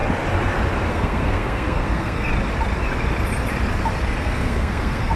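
Steady road traffic noise of cars passing on a wide multi-lane road.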